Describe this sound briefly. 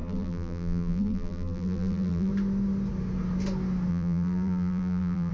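Honda Civic Type R EP3 race car's 2.0-litre four-cylinder engine at racing revs, heard from inside the stripped cabin.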